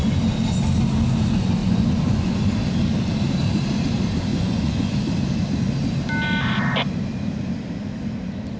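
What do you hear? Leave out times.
Norfolk Southern double-stack intermodal train's well cars rolling past: a steady rumble of wheels on rail.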